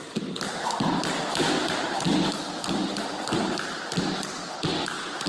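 Skipping rope doing double unders. The rope ticks sharply against the floor twice for every jump, about three ticks a second, and the shoes land with a soft thud about one and a half times a second.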